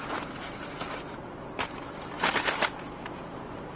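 Paper bag being handled, rustling and crinkling in short sharp crackles, with the loudest quick burst of crinkling about two and a half seconds in.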